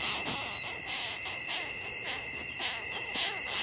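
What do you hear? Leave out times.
Longhorn beetle stridulating.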